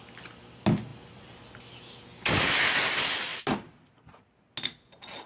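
A steel pinion nut being cleaned with acetone and handled on a steel bench: one sharp knock about half a second in, then about a second of rag scrubbing, then a few light metallic clinks with a short ringing tone.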